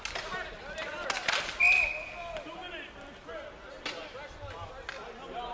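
Roller hockey sticks and puck clacking on a sport-court rink amid players' shouts, with a referee's whistle blown once for about a second, about two seconds in.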